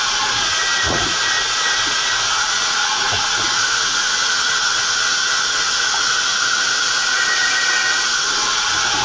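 Power drill running steadily with a whine, spinning the Carboy Cleaner's scrubbing pads inside a glass carboy and swishing the cleaning solution around. There are a couple of faint knocks from the pads against the glass.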